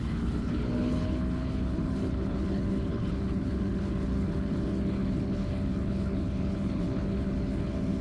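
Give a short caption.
Jet engine and airflow noise heard inside the cabin of a Boeing 757-200.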